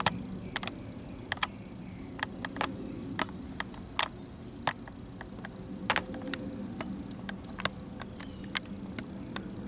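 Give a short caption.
Distant jet airliner engines overhead: a steady low rumble.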